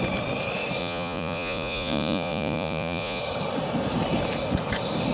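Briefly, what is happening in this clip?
Steady roar of a lit gas-canister camping stove burner.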